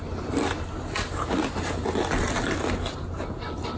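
Close-up chewing of a crisp tostada topped with shrimp: faint, irregular crunches and crackles about every half second.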